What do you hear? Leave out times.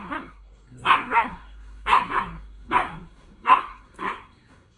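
Siberian husky puppy barking over and over in play.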